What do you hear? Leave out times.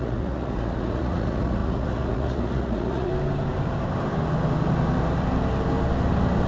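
Iveco Urbanway 18 articulated city bus idling at a stop, heard from behind.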